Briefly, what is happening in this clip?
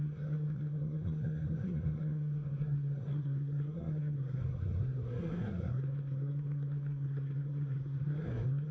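A quadcopter's electric motors and propellers droning steadily, heard from a GoPro mounted on the frame, with a couple of brief wavers in pitch.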